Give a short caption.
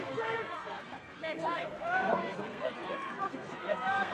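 Several voices shouting over one another from players and sideline spectators during a point of an outdoor ultimate game, with no words clear.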